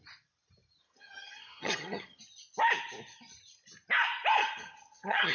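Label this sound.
dog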